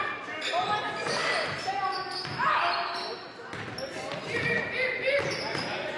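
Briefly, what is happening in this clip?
A basketball being dribbled on a hardwood gym floor amid shouting and chatter from players and spectators, echoing in a large gym.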